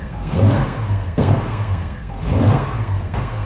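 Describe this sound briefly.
Jaguar E-Type 4.2-litre straight-six, fuel-injected, on its first start after the Lucas fuel injection conversion.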